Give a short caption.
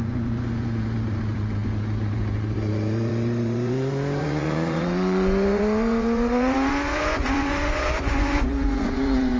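Yamaha R1 sport bike's inline-four engine through a Shark aftermarket exhaust, heard from the rider's seat while riding. The engine note climbs as it accelerates and falls back several times.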